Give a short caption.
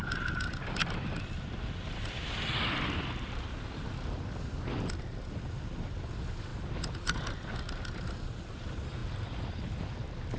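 Wind buffeting a GoPro action camera's microphone during a bicycle ride: a steady low rumble with scattered clicks and rattles throughout.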